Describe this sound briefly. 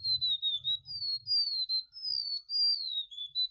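Golden-bellied gerygone (remetuk laut) singing: high, thin whistles that slide downward.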